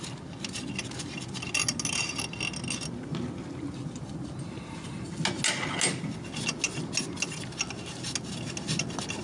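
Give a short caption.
Hand ratchet clicking in short runs as the external Torx bolts holding a BMW B58 engine's fuel rail are backed out.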